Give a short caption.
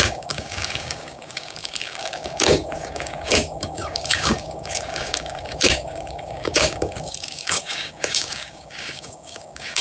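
Glossy slime being squeezed and kneaded by hand, giving off irregular sticky pops, clicks and crackles as air pockets burst.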